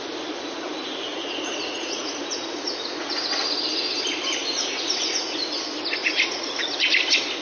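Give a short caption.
Small songbirds singing: repeated loud bursts of rapid high trills and chirps, several birds overlapping.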